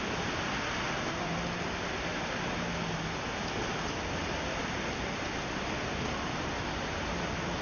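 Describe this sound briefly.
Heavy typhoon rain pouring steadily onto a flooded pavement and road, a dense even hiss.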